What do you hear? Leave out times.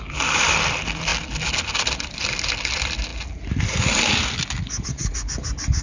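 Dry cat kibble rattling in a plastic bottle and poured out onto asphalt: bursts of quick rattling.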